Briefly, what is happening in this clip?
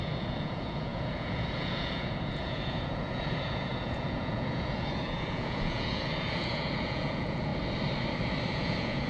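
Four jet engines of an Airbus A380 at taxi power: a steady rumble with a high whine, growing slowly louder as the aircraft taxis closer.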